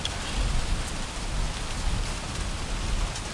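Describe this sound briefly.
Wind rumbling on the microphone.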